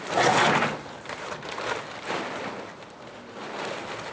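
A large white tent sheet rustling as it is hauled out of a storage box and shaken open. The loudest rustle comes about half a second in, followed by quieter, uneven rustling.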